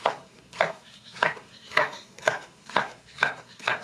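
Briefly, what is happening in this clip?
Kitchen knife chopping luffa gourd on a wooden chopping board.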